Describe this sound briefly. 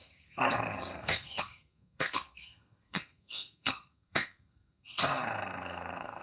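Fischer's lovebird calling.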